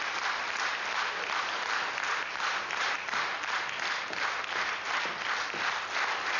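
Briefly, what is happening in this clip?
A theatre audience applauding.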